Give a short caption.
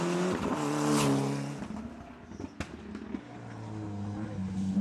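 Ford Sierra Cosworth Group A rally car's turbocharged 2.0-litre YB four-cylinder engine accelerating hard.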